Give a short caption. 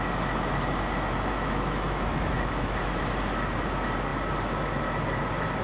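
A vehicle engine idling steadily, with two constant high whining tones over a low rumble.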